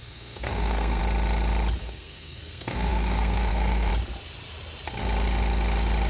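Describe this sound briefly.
Airbrush spraying thinned white paint at high pressure.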